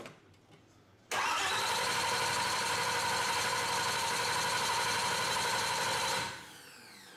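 An engine being cranked over on its starter motor without firing, with a steady whine and churn. It starts suddenly about one and a half seconds in, runs at an even speed for about five seconds, then winds down in falling pitch as the starter is released.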